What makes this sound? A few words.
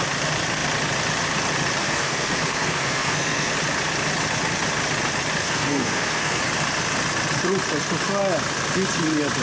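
diesel engine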